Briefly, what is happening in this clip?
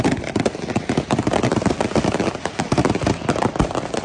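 Many consumer fireworks bursting at once: a dense, continuous crackle of pops and bangs.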